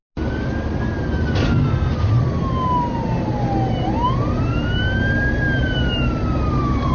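Police car siren wailing slowly: one long fall in pitch, then a rise and another long fall, over the low rumble of a car's cabin.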